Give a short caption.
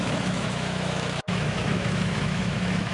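Walk-behind snowblower engine running steadily under load as it clears a sidewalk, with the hiss of snow being thrown from the chute.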